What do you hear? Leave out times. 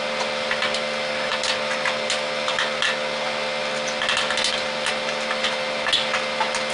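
Irregular clicks and knocks of wooden boards and hand tools as a wooden mould frame is worked loose from cured silicone.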